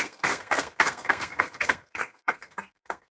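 Audience applauding, the claps thinning out and stopping about three seconds in.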